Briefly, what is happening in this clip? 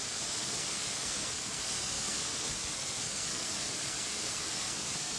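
Chemerong waterfall, a tall multi-tier cascade swollen by rainy-season flow, giving a steady, unbroken rush of falling water.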